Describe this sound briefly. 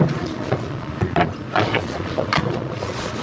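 Battery-powered electric chainsaw.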